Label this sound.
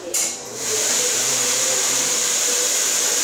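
hair dryer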